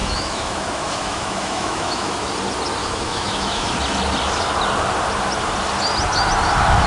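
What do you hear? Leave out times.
Small birds chirping.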